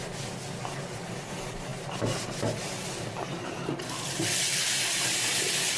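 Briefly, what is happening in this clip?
Kitchen tap running into a stainless steel sink while cookware is rinsed under it.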